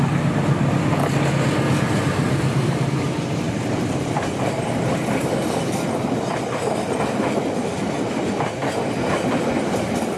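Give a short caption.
Argo Bromo Anggrek express passenger train rolling into the station.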